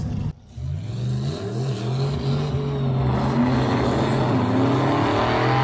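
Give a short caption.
Drag-race cars at the starting line doing a burnout.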